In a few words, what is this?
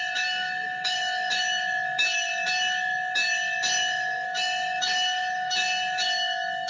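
bell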